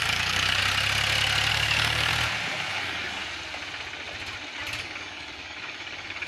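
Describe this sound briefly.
Powertrac tractor's diesel engine running under load as it drags a rotary tiller through a flooded paddy field.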